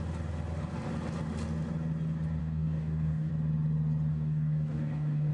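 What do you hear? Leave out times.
A steady low engine hum.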